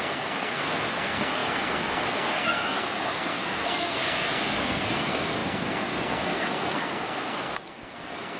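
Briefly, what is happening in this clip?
Sea surf breaking and washing up the beach, a loud steady rush that swells with each wave.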